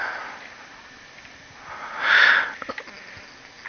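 A single breath into the microphone, about half a second long, a couple of seconds in, followed by a few faint clicks; otherwise quiet room tone.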